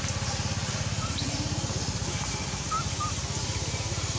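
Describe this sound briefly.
An engine running steadily at idle, a low rapidly pulsing hum, with a few faint short high chirps over it.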